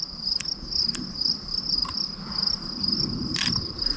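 Crickets chirping in rapid, even pulses, a steady high trill. A few faint clicks, then a sharper click near the end as a camera shutter is released.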